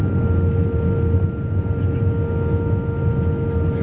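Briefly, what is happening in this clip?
Cabin noise inside an Airbus A320 on final approach with its flaps extended: a steady deep rumble of engines and airflow with several steady whining tones on top.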